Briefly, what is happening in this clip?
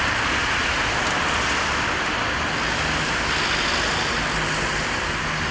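Steady road-traffic noise with the low hum of vehicle engines.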